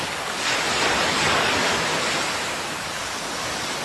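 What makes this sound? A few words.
noise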